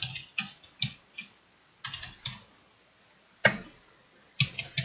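Computer keyboard typing in short bursts of keystrokes with pauses between them, and one louder single keystroke about three and a half seconds in.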